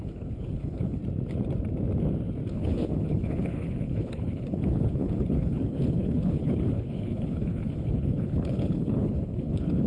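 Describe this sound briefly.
Wind rumble on the camera microphone mixed with the rattle and tyre noise of a downhill mountain bike rolling fast over a dirt trail, with scattered clicks and clatters from bumps.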